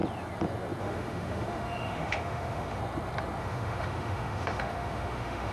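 Steady background hiss with five or so short, sharp clicks and taps spread through it, and a brief high tone about one and a half seconds in.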